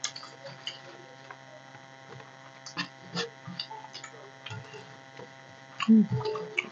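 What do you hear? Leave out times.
Close-up eating sounds: fingers mixing rice and curry on steel plates, chewing and mouth smacks, as scattered soft clicks over a steady electrical hum.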